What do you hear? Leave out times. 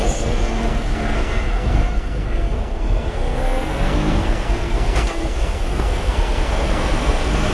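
Single-turbo BMW 335i's straight-six engine running on track at speed.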